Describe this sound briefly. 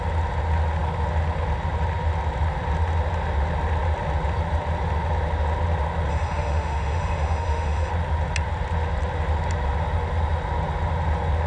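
Cabin noise inside an Airbus A319 airliner on approach: a steady low rumble of the jet engines and airflow past the fuselage, with a faint steady hum above it.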